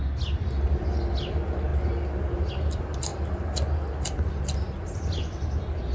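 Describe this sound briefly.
Small birds chirping over and over, each chirp short, high and falling, over a steady low background hum.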